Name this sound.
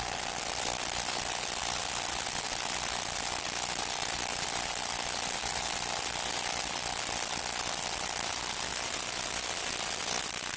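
hiss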